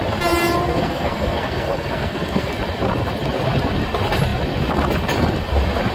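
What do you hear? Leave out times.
Passenger train running at speed, heard from an open coach door or window: a steady rumble and clatter of wheels on the track with wind.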